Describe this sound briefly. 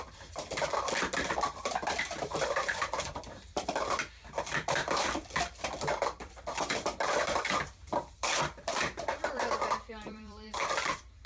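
Plastic sport-stacking cups clacking rapidly and continuously as two stackers build up and take down their stacks in a practice cycle run.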